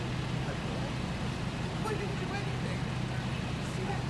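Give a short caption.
Steady low hum of a vehicle engine idling, with faint voices talking in the background.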